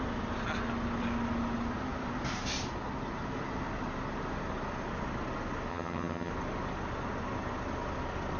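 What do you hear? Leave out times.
Volvo semi truck's diesel engine running steadily while the rig moves slowly.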